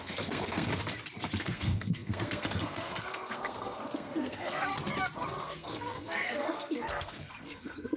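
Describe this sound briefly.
Domestic pigeons cooing softly in a loft.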